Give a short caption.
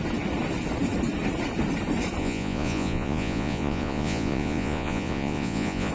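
Steady running noise of a passenger train heard from on board as it gathers speed: wheels rolling on the track, with rattle and rush of air.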